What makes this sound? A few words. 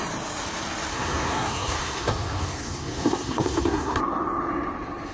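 fuse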